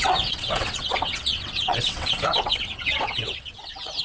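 Mixed flock of free-range village and Bangkok-cross chickens calling at feeding time: many short, high calls close together, with lower clucks among them. The calls thin out briefly near the end.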